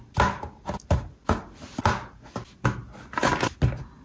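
Laser-cut plywood pieces being pressed out of their thin sheet by thumb, giving about a dozen sharp wooden snaps and cracks, irregularly spaced, some followed by a short rattle.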